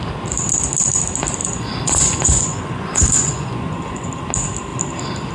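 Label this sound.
cat toy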